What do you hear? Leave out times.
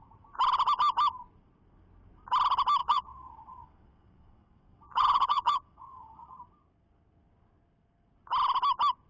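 Zebra dove (perkutut) calling repeatedly.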